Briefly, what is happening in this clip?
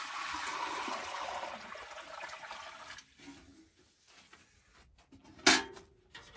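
Fresh milk poured from a metal bucket into a wide metal pan.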